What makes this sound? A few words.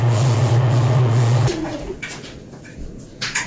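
caulk gun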